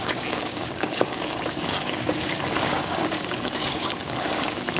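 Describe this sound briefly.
Chicken and bottle gourd curry cooking in a pot, with a steady hiss and bubble, while a wooden spatula stirs it, scraping and knocking against the pot.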